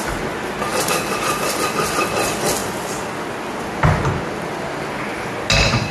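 A wooden spatula scrapes a thick cooked rice-rava mixture out of a stainless steel pan into a second steel pan, with faint metallic ringing. A soft knock comes about three and a half seconds in. Near the end a loud metal clank rings out as the steel pan is set down on the gas stove's iron grate.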